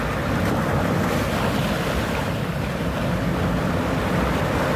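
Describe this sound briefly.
Surf on a sandy shore.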